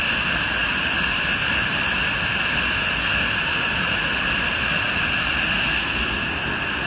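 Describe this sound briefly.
Minoo Falls waterfall rushing steadily, with a steady high-pitched drone over it.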